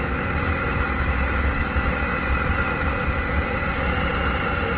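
Harley-Davidson Street 500's V-twin engine running steadily, heard through a chin-mounted helmet camera, with a deep, even drone.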